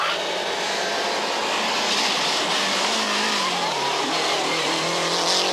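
Lancia Delta Integrale rally car's turbocharged four-cylinder engine running hard as the car approaches and passes. Its engine note drops about two and a half to three and a half seconds in as it goes by.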